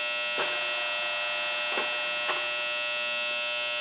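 Ikeda radial arm drill press running with a steady, high whine made of several tones, with three faint clicks as the clamping push-buttons in the handwheel hub are pressed and the head and arm unclamp.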